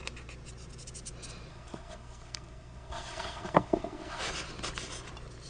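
Hands crushing and rubbing reformed gym chalk: soft powdery crackles and gritty scraping that grow louder, with one sharp crack about two-thirds of the way in.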